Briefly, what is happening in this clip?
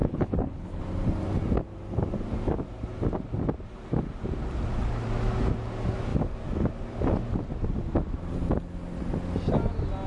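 1972 Alfa Romeo Spider 1600's twin-cam four-cylinder engine pulling along the road, its revs climbing and falling back several times through the gears. Wind buffets the microphone in the open car.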